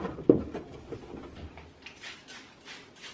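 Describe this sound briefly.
Plastic refrigerator door bins and shelves being handled and wiped with a microfiber cloth: irregular knocks and clicks of plastic with cloth rubbing between them.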